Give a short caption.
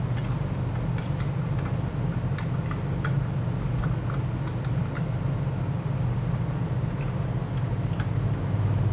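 Light metallic clicks and ticks, scattered irregularly, as a 10 mm wrench works the locking screws of pillow-block bearings on steel guide rods. A steady low hum runs underneath.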